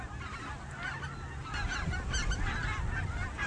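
A large flock of snow geese calling overhead, a dense chorus of many overlapping honks that grows louder about halfway through, over a low rumble of wind on the microphone.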